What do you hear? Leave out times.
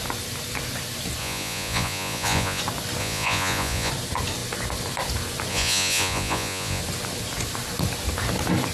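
Dog gnawing a hard chew bone: irregular sharp clicks and scrapes of teeth on the bone, with short louder clusters now and then.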